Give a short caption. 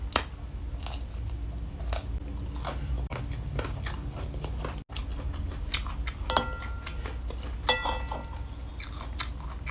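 Close-up chewing of soya mince fried rice and broccoli, with many small wet mouth clicks.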